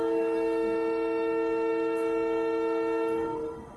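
Diesel locomotive's air horn sounding one long, steady blast of a chord with two strong notes, cutting off about three and a half seconds in.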